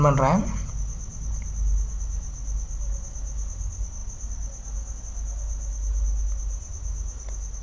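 Background noise: a steady high-pitched trill with a low hum underneath, following a brief bit of speech.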